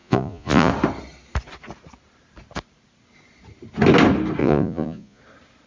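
Knocks and rustling from someone moving about inside a Jeep CJ5's cab under a vinyl soft top. There is a loud knock with rustling about half a second in, a couple of light clicks, then a longer, louder bump and rustle around three and a half seconds in.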